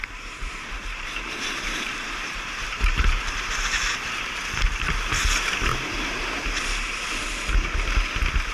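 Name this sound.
snowboard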